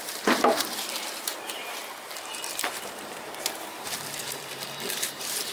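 Raw shrimp being peeled and handled: a short, loud crackle a little under half a second in, then a sharp click and a few faint ticks.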